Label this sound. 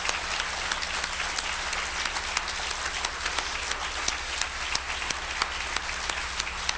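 applause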